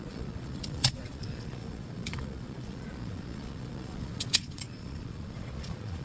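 Dry sticks being handled and laid down for a fire, giving a few sharp clicks and knocks. The two loudest come about a second in and about four and a half seconds in, over a steady low background rumble.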